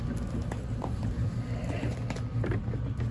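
Kioti CK2610 tractor's diesel engine running steadily at idle, a low hum, with footsteps and scattered sharp clicks and knocks over it; the loudest click comes just at the start.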